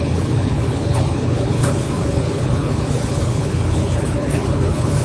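Steady low mechanical rumble, like an engine or motor running without a break, over a noisy background with a few faint clicks.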